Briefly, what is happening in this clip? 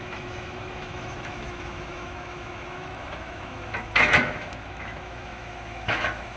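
CAT hydraulic excavator's diesel engine running steadily.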